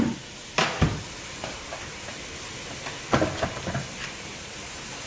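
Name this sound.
frying chicken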